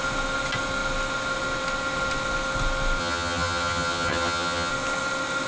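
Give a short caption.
A steady mechanical hum of several even tones runs throughout.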